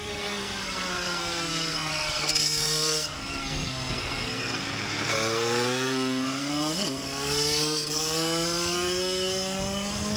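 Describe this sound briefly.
Kawasaki KX85's 85 cc two-stroke single-cylinder engine at racing speed, heard from on the bike.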